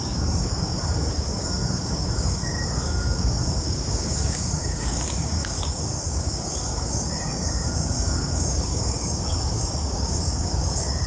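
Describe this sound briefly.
Steady, high-pitched chorus of insects trilling without a break, over a low rumble, with a few short high notes coming and going.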